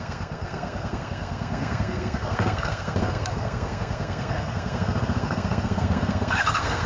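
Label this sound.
motorcycle engine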